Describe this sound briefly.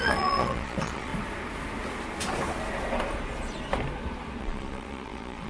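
Inside a JR Hokkaido 789 series 1000 train car: a low steady hum from the train.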